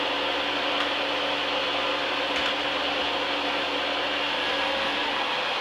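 Vacuum cleaner motor running steadily, an even whir with a constant hum.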